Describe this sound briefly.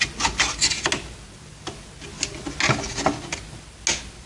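Hands and a small metal tool working at the plastic base of a Saeco Royal coffee grinding unit: scattered clicks, taps and scraping.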